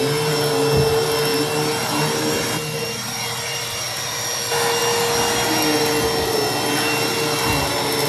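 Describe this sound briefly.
Dirt Devil SD12000 corded hand vacuum running steadily on carpeted stairs: a constant motor whine over suction hiss, shifting a little in level as the nozzle is worked across the carpet.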